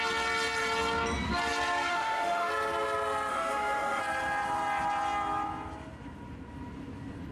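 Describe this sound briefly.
A BNSF locomotive's Nathan P3 horn blowing loud as it passes.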